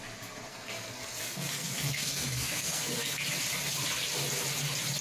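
Kitchen tap running into a steel sink while a bunch of fresh coriander leaves is rinsed under the stream. The water noise builds up about a second in, then runs steadily.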